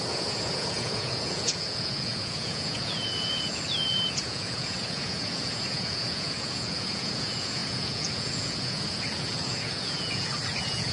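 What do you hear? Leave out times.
A steady high-pitched insect drone, crickets or cicadas, fills the background, with scattered short bird chirps. A few louder pitched animal calls break in.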